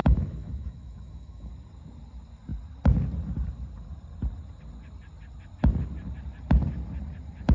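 Aerial firework shells bursting: five loud booms about a second or two apart, with three smaller reports between them, each boom trailing off in a rumbling echo.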